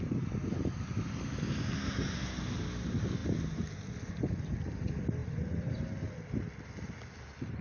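Wind buffeting the microphone in uneven low rumbling gusts, with a vehicle passing on the road about one and a half to two and a half seconds in.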